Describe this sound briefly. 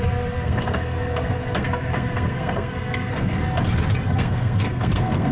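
Kuba GL 1800 MAX motor tricycle engine pulling steadily uphill in low gear, a constant-pitch drone over a low rumble.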